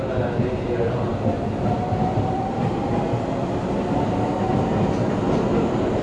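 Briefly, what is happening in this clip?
A JNR 113-series electric multiple unit pulls into a station platform, its wheels rumbling and clattering over the rails.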